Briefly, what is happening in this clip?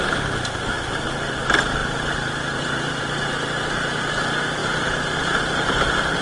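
A small motorcycle's engine running steadily while riding at low speed, heard from a handlebar-mounted camera.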